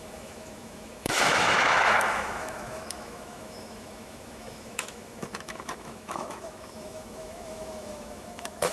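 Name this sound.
pistol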